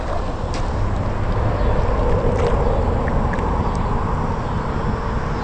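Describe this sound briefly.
Shallow creek water running steadily, with wind on the microphone.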